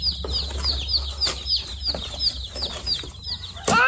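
A box of day-old hatchery chicks peeping: many short, high, falling peeps, several a second. Near the end a child's voice breaks in with one loud, drawn-out vocal sound.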